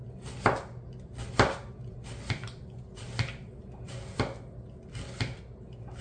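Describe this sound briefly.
Chef's knife slicing a red onion on a plastic cutting board.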